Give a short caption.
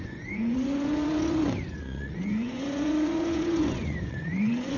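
Snow Joe SJ623E snow thrower's 15-amp electric motor running with a steady whine that again and again drops in pitch and climbs back: the motor bogging under the load of deep snow and recovering.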